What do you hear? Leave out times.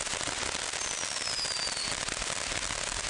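Diamond Cool & Hot fountain firework burning.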